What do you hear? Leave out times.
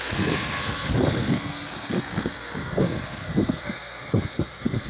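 Mikado Logo 600 electric RC helicopter in flight: a steady high motor and gear whine over rotor-blade whoosh that swells and fades as it makes passes.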